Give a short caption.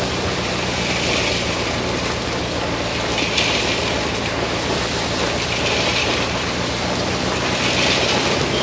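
Truck engine running steadily as the truck drives slowly, unrolling a round hay bale off its bale bed, with a steady rushing noise over the engine hum.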